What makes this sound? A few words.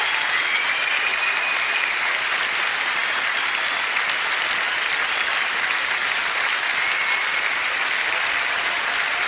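applause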